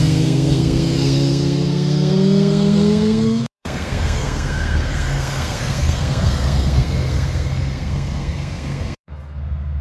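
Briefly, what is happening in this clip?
Motorcycle engines accelerating through a hairpin bend, in short cut-together clips. First one bike's engine rises in pitch as it pulls out of the corner.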